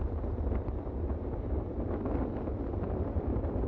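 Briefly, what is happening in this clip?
Wind rushing over the microphone of a moving vehicle, with road and running noise underneath.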